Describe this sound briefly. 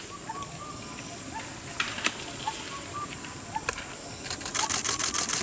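Forest ambience: a steady high insect drone with a short chirp repeating.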